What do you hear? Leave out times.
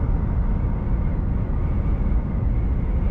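Semi-truck cruising at a steady speed on the highway: a steady, loud, low rumble of engine and road noise with no change.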